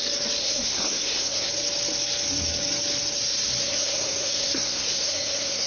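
Small wheeled robot's drive servo motors whirring steadily as it drives itself through the maze, a constant mid-pitched hum over a faint hiss.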